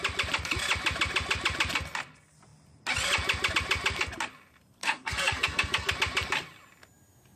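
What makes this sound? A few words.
scooter engine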